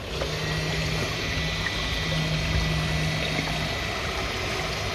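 Water rushing steadily through a self-cleaning pond filter as its filter fleece carries algae out into the collection tray. A low steady hum, the filter's drive advancing the fleece, starts just after the beginning and stops a little before four seconds in.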